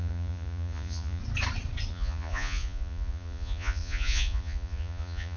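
Bath water dripping and lapping in small splashes in a bathtub as the bather shifts, starting about half a second in and coming irregularly, over a steady low hum.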